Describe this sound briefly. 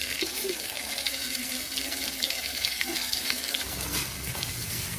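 Masala-coated fish frying in hot oil in an aluminium pan over a wood fire: a steady sizzle with small crackles and pops.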